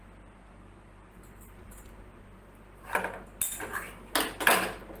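Steel spoon scraping and clinking against a stainless steel bowl as chopped onion, tomato and capsicum are stirred together with seasoning. After a quiet start it comes in about two and a half seconds in as a quick run of several strokes.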